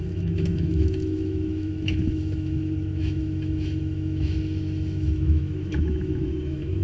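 Kubota U25-3 mini excavator's diesel engine running steadily while the hydraulic arm swings and the bucket tips out a load of crushed stone, with a few short clatters.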